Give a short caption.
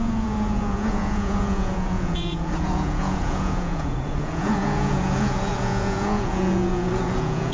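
Honda CBR650R inline-four engine heard from the rider's seat, revving up and falling back again and again as it filters through traffic.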